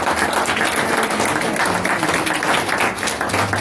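Wedding guests applauding, many hands clapping in a dense, steady patter.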